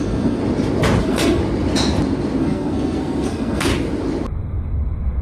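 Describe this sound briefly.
Golf club striking balls on a driving-range mat.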